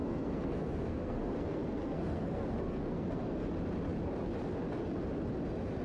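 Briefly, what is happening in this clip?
Covered hopper cars of a long grain train rolling past close by: a steady, loud rumble of steel wheels on the rails.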